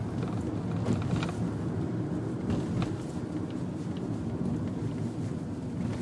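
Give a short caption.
Car driving slowly, heard from inside the cabin: a steady low engine and tyre noise.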